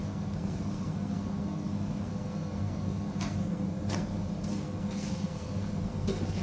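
A steady machine hum, with two light clicks of a stainless steel spatula against the flat pan about three seconds in and again just under a second later.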